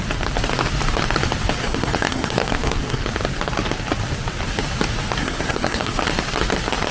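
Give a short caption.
Heavy rain falling on a clear plastic umbrella close overhead: a dense, uneven patter of sharp drops, some louder than others, over a steady hiss of rain in the surrounding trees.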